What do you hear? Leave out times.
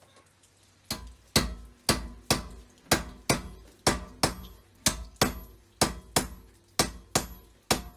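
A short stretch of rasping rubbing like filing.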